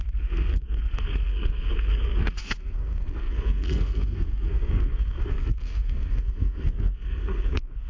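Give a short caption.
Seawater splashing and rushing against a surfboard and its board-mounted camera while the surfer paddles through chop and whitewash, with a heavy rumble of water and wind noise on the microphone and many sharp splashes.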